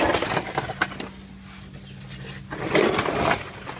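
Two bouts of scraping, rustling and knocking from hands and gear being handled under a car, the second the loudest, over a steady low hum.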